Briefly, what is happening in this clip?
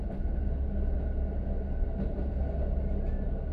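Steady rumble of a KiHa 182-500 diesel railcar heard from inside the passenger cabin in a tunnel: wheels rolling on the rails together with the low steady drone of its underfloor DML30HSJ twelve-cylinder direct-injection diesel, with the power off as the train coasts, and a few faint clicks.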